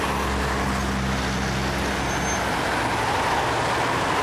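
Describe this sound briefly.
Electric locomotive's multi-tone horn sounding a quick string of short blasts, after a long stretch of steady low rumble.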